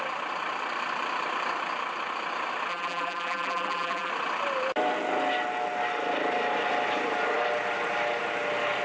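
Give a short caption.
Diesel engines of parked fire engines and emergency vehicles idling with a steady rumble.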